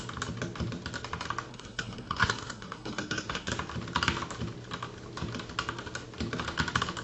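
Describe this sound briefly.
Fast continuous typing on an Ozone Tactical Mini 65% mechanical keyboard with Outemu Red linear switches: a rapid, steady clatter of keystrokes at about 65 words a minute.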